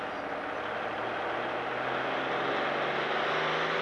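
Pro stock pulling tractor's turbocharged diesel engine running hard under load as it pulls the sled, its pitch climbing steadily and getting louder.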